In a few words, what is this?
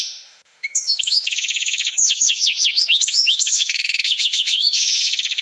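canary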